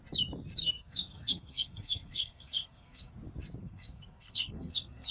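Saffron finch singing: a rapid series of short, sharp notes, each falling steeply in pitch, about three a second.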